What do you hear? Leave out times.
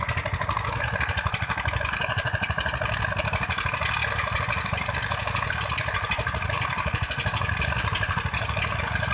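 Dompeng-type diesel engine on a sand-mining raft running steadily under load, driving the suction pump that draws sand up from the riverbed.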